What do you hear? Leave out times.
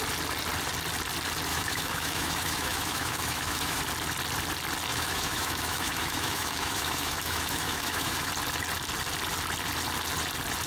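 Chicken and shimeji mushrooms bubbling and sizzling in their own juices in a Staub enameled cast-iron pot, a steady hiss.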